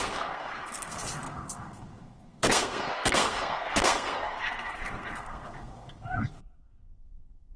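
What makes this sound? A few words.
pistol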